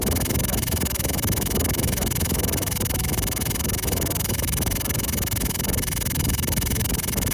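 Steady rough, rumbling noise on a phone's microphone, with no clear tone or voice in it.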